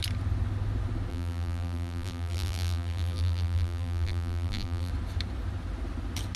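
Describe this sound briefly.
Scattered light clicks and taps of small tools and parts being handled during a repair, over a steady low hum.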